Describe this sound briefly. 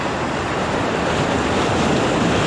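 Sea surf breaking and washing up a sandy beach.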